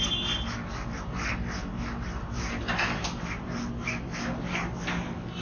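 Whiteboard duster wiping marker writing off a whiteboard in a string of quick back-and-forth rubbing strokes.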